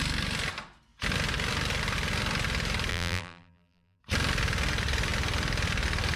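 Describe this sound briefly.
Scattered light metal knocks and clanks as parts are worked into place.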